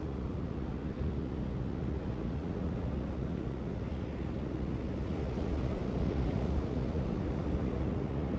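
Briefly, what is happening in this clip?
Ocean surf breaking on the beach as a continuous rushing wash, with wind buffeting the microphone.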